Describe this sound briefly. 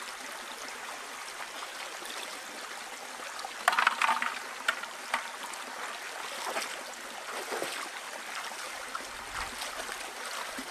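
Shallow rocky river running steadily.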